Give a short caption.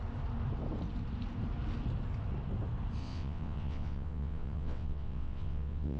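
Wind buffeting the microphone of a moving bicycle, a steady low rumble, with street traffic noise underneath.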